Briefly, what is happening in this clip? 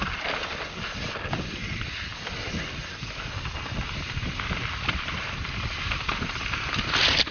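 Mountain bike riding a dirt downhill trail: wind buffeting the camera microphone, with the tyres rolling over the ground and the bike rattling and clicking over bumps.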